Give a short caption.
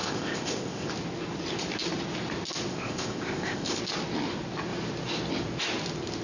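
Dogs tugging at a rope toy on a hardwood floor: faint scuffling with scattered clicks and knocks of claws and paws.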